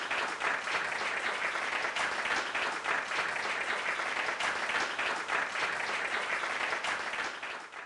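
Audience applauding steadily, the clapping fading away and cutting off about eight seconds in.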